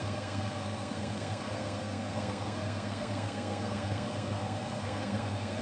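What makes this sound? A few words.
boiling water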